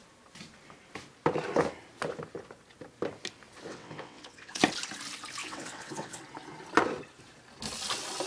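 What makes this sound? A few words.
water tap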